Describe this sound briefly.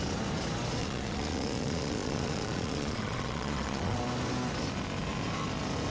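A large pack of small moped engines running together, several engines revving up and down over one another as the group rides at low speed.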